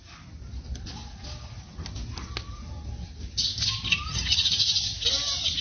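Crinkling and rustling of a plastic wrapper as a baby macaque pulls at it and chews it, growing louder about two-thirds of the way through. A few faint, short, high chirps sound over it.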